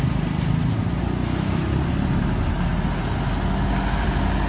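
Heavy truck's diesel engine running at a steady idle. Near the end a passenger van's engine comes close and passes by.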